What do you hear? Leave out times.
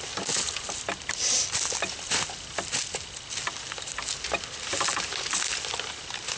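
Plastic bag of mineral rock chunks crinkling and rustling as it is handled and emptied onto bare dirt.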